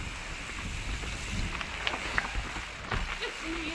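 Mountain bike rolling fast down a dirt singletrack: a steady low rumble of tyres over dirt and small rocks, with wind buffeting the camera microphone and a few light clicks and rattles from the bike.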